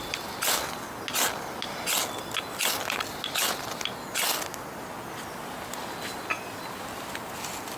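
Ferro rod scraped hard with a steel striker to throw sparks onto wood shavings: about a dozen quick, sharp scrapes over about four seconds.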